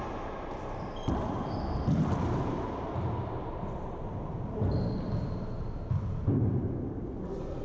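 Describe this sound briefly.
Racquetball play on an enclosed hardwood court: the ball smacking off racquets, walls and floor again and again, with sneakers squeaking in short high chirps, all echoing in the court.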